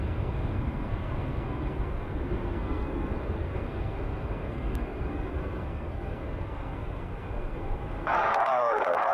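Southwest Airlines Boeing 737 jet engines at takeoff power on its takeoff roll: a steady low rumble. About eight seconds in, a tinny air traffic control radio transmission comes in over it.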